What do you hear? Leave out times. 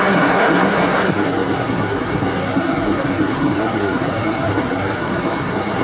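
Metal lathe running and cutting grooves into a thick steel bar under dripping coolant: a steady mechanical hum with several fixed tones and a noisy cutting texture.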